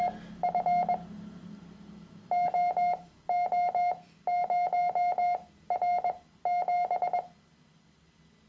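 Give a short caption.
Morse code practice tone of about 700 Hz keying random groups of letters and digits in dots and dashes.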